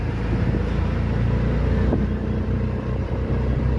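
Steady low engine drone and road noise from inside a moving CNG auto-rickshaw.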